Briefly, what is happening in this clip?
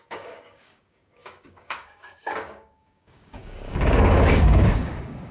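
Light knocks and clicks of a pottery wheel and its cord being handled.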